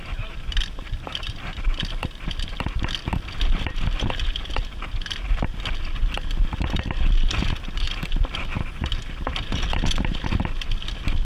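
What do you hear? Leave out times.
Mountain bike rolling fast down a dirt singletrack, with tyre noise and a constant run of rattles and knocks as it rides over bumps, under a steady low rumble.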